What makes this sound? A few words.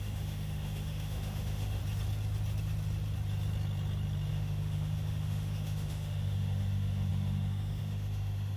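diesel engine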